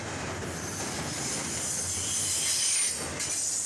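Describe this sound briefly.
CSX double-stack intermodal freight train's container cars passing close by at speed, a steady loud rush of wheels on rail.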